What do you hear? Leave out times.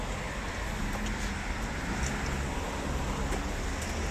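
City street ambience: steady road traffic passing, over a constant low rumble, with the noise swelling slightly now and then.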